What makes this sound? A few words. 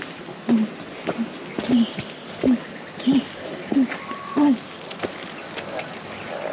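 footsteps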